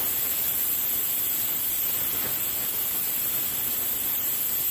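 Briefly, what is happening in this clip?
Pigeon aluminium pressure cooker whistling: steam forces up the weight valve and escapes in a loud, steady hiss.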